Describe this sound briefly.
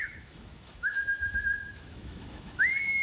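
A man whistling to call homing pigeons down onto the loft.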